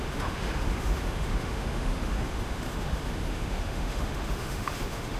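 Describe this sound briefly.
Wind rumbling on an action-camera microphone with water lapping at a kayak.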